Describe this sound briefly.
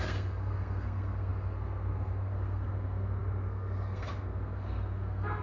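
Steady low electrical hum and even running noise inside an E235-1000 series electric train.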